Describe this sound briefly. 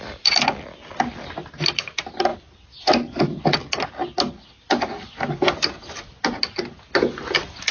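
Irregular metallic clicks and clinks of hand tools working on a combine's chain-drive sprockets and fittings. This is the drive being taken apart to reach a failed bearing.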